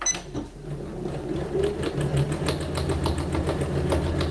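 Janome Memory Craft 9900 computerised sewing machine stitching a straight quilting line: a sharp click just after the start, then the motor picks up speed over the first second or two and runs steadily with a rapid, even clatter of stitches.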